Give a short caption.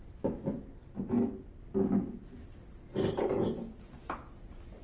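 Small glass vases and a glass jar being lifted, slid and set back down on a shelf: a series of light knocks and scrapes, about eight in all, with a few short clinks.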